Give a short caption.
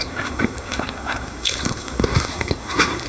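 Close-miked chewing of a mouthful of tortilla wrap, mouth closed, with many irregular sharp clicks and a few louder ones.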